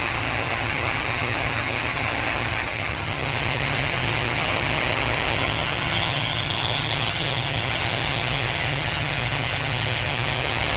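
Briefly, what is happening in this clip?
Steady hiss of heavy rain, with the low drone of truck engines pulling up a steep hairpin bend; the engine note comes and goes and shifts several times as different trucks pass.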